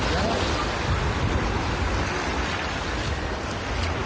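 Steady wash of sea surf with wind buffeting the microphone in a low rumble.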